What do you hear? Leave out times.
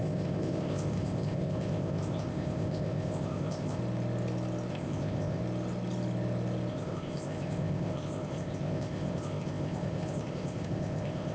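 Aquarium pump running with a steady hum, under a constant trickle of water with small drips and splashes.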